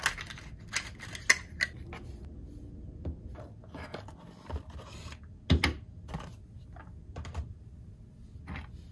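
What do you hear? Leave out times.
Hands unboxing and handling Bluey Bingo's Ice Cream Cart toys: packaging and hard plastic pieces rubbing, clicking and tapping.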